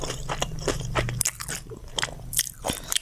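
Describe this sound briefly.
Close-miked eating sounds on a lavalier microphone: repeated biting and chewing of mouthfuls of food, with wet mouth noises and small crunches throughout.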